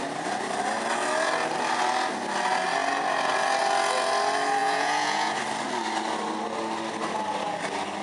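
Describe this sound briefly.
A pack of banger racing cars running and revving together on a dirt track, several engines rising and falling in pitch at once, with a few brief steep rising whines.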